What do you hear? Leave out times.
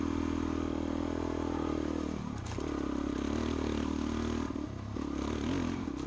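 Suzuki DR-Z400's single-cylinder four-stroke engine running on a dirt trail ride, its note dipping briefly several times and picking back up, with rattling and clatter from the bike over rough ground.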